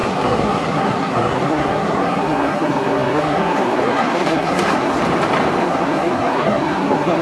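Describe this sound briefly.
Volvo EC380HR high-reach demolition excavator working, its diesel engine running steadily under load, with a few sharp knocks.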